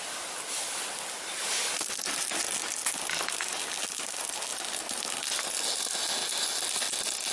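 Small tinder fire of birch bark and paper catching and crackling. Faint at first, then from about two seconds in a dense run of sharp snaps and pops as the flames take hold.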